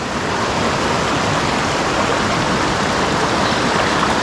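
River water rushing over rocks in a small rapid, a steady, even rush that swells slightly at the start.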